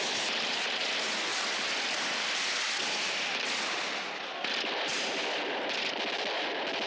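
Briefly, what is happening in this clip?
Sustained automatic gunfire from rifles and machine guns in a firefight, dense and continuous.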